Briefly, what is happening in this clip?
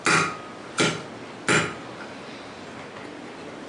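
A metal fork striking and spearing food on a glazed ceramic plate.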